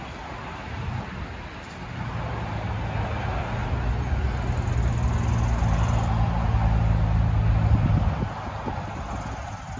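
A motor vehicle's engine running close by, a low steady hum with road noise that builds up from about one and a half seconds in and drops away shortly before the end.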